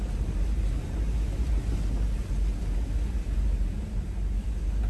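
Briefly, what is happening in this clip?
1993 Mitsubishi Delica van driving on a trail: a steady low rumble of engine and tyres, with wind noise on the microphone.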